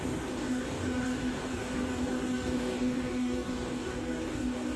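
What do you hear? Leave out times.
Metro de Madrid train running into the station along the platform.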